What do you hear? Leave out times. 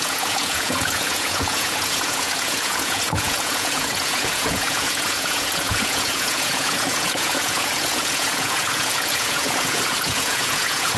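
Steady rush and trickle of running water, like a stream.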